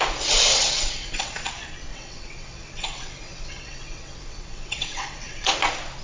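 Scattered clicks of a computer mouse and keyboard, some coming in quick pairs, with the sharpest pair about five seconds in.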